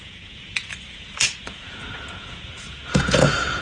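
A few sharp plastic clicks from handling acrylic paint markers on a table, the loudest about one and a half seconds in, then a short burst of rattling and handling near the end.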